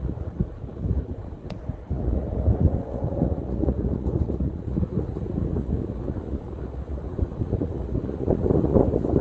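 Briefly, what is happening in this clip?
Wind buffeting the microphone.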